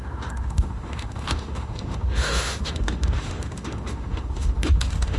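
A person chewing a sandwich up close, with soft crunches and small mouth clicks, a brief rustle about two and a half seconds in and a single knock near the end.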